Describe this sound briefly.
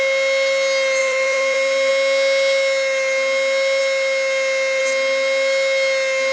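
Cordless hair trimmer's motor running with a steady high-pitched hum.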